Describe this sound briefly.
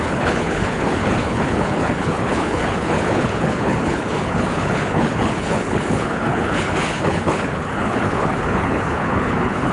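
Subway train running on the tracks: a steady, loud rumble with a faint high wheel squeal that comes and goes.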